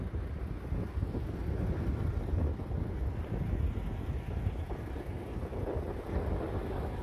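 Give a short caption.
Wind buffeting the microphone over the steady hum of an idling truck engine.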